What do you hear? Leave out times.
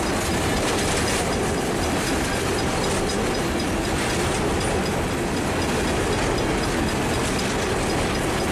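Loaded coal hopper cars rolling past at a level crossing: steady clickety-clack of steel wheels over the rail joints, with faint wheel squeal now and then. Underneath it the crossing's RRS mechanical bell keeps ringing in an even rhythm, with a flat and rather rough tone.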